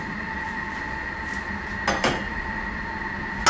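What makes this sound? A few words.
kitchen utensils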